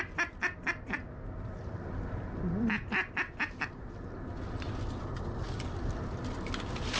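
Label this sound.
duck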